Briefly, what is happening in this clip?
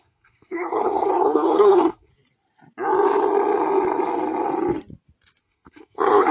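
Dromedary camel bellowing, couched with its legs hobbled while men hold it down.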